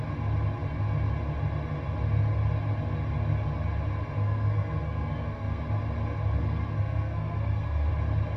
Kavarskas, Lithuania, dam bridge drone
contact microphones on a dam bridge
22 August 2017